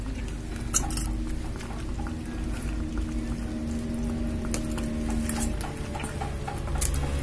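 Ferret lapping water from a plastic bowl: faint, quick wet clicks, with one louder click about half a second in.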